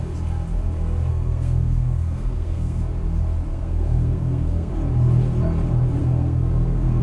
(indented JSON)
{
  "title": "Laboratooriumi Tn drain, Tallinn",
  "date": "2011-07-06 13:40:00",
  "description": "recording a drain on Laboratooriumi Street as part of the Drainscapes workshop during Tuned City Talllinn",
  "latitude": "59.44",
  "longitude": "24.75",
  "altitude": "25",
  "timezone": "Europe/Tallinn"
}